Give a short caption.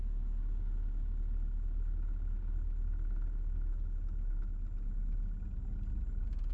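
Johnboat's outboard motor running steadily with the boat under way.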